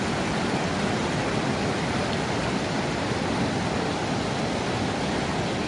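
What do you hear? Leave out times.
A mountain stream rushing past in a steady, even wash of water.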